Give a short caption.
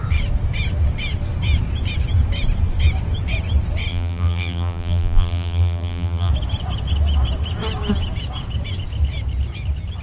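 Field ambience of many birds calling: quick repeated chirps and trills.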